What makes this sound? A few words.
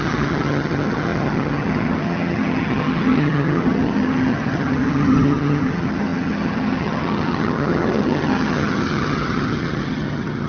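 vehicle engine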